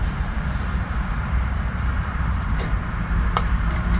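Steady low vehicle rumble, with two light clicks of a metal fork against a pan near the end.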